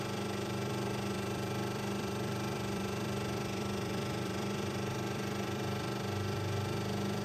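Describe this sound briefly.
Tinius Olsen universal testing machine running with a steady hum of several fixed pitches while it compresses a block of wood along the grain.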